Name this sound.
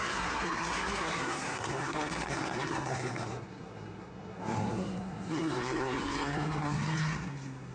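race car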